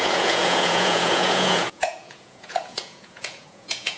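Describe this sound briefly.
Wistec hand-held blender's chopper attachment running.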